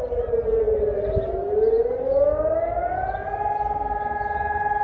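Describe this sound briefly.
Civil-defence warning siren sounding the public warning signal as a test alarm.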